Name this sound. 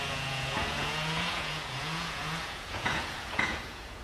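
diesel railcar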